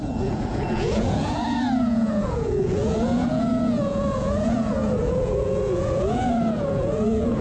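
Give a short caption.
FPV racing quadcopter's four brushless motors (T-Motor F40 II, 2600kv, on KISS ESCs) whining in flight, the pitch swinging up and down with the throttle.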